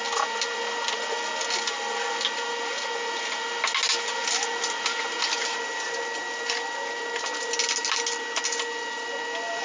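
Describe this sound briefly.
Irregular clicks and clatter of hand tools and parts being worked on an engine's valve cover.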